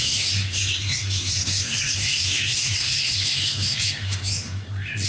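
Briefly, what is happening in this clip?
A flock of budgerigars chattering and squawking together in a continuous, dense high-pitched warble, with a steady low hum underneath.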